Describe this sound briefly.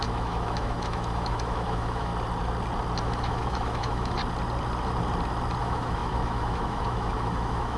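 Microlight trike's engine and pusher propeller running steadily as the trike taxis along a dirt strip.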